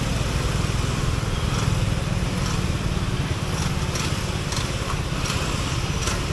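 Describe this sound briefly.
Motor scooter riding in slow city traffic: its small engine running under a steady low rumble of road noise.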